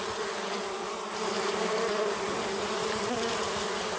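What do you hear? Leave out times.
Steady buzzing hum of many Uruçu nordestina (Melipona scutellaris) stingless bees at their wooden hive box.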